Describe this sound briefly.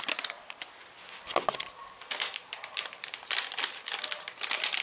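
Clear plastic pouch of turtle food crinkling and crackling as it is handled and opened.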